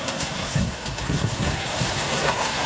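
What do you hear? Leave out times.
Miniature railway locomotive's engine running as it hauls a passenger train past.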